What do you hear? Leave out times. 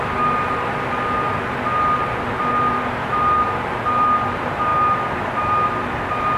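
Vehicle reversing alarm beeping steadily in evenly spaced repeated beeps, over a steady background hiss.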